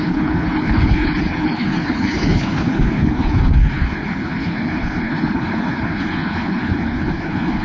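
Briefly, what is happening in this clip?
New Holland 8070 combine harvester running steadily while it cuts standing wheat, a continuous mechanical drone.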